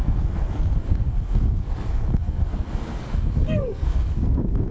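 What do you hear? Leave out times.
Wind buffeting the microphone.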